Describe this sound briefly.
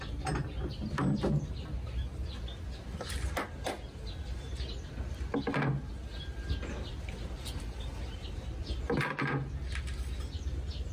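Sharp knocks and clacks, about five spread through, as steel pipe clamps are released and a glued wooden board is handled on a workbench.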